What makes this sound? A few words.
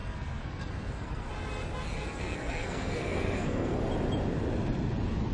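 noise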